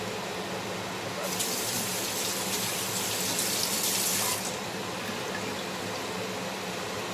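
A kitchen tap runs into the sink for about three seconds, starting about one and a half seconds in, over the steady hum of the stove's range hood fan.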